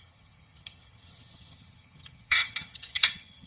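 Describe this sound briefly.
Handling noise from a tape-wrapped SBT-10A Geiger counter tube being turned over in the hand: faint rubbing over a low room hum.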